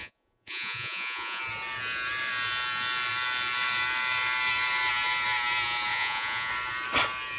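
Electric face trimmer, its blades freshly sharpened and reassembled, buzzing steadily as it is run along forearm hair to test that it cuts properly. The buzz breaks off for a moment near the start. A sharp click comes about six and a half seconds in.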